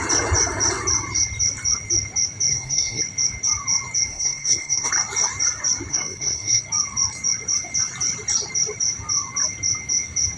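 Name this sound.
insect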